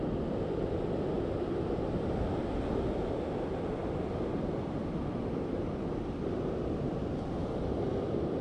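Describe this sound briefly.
Breaking ocean surf: a steady, loud wash of noise with no pauses.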